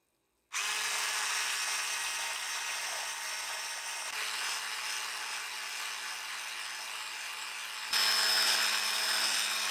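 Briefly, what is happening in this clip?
Electric hand mixer running at high speed, its wire beaters whipping egg whites into Italian meringue in a glass bowl.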